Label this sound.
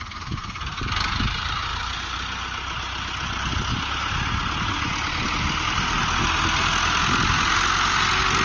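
tractor engine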